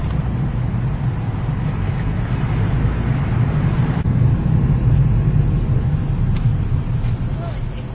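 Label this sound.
car interior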